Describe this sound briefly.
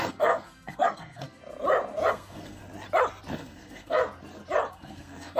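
Miniature schnauzer barking at its owner in anger.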